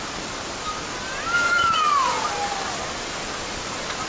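A single drawn-out, mewing call, about a second and a half long, that rises briefly and then slides down in pitch. It stands over a steady background hiss.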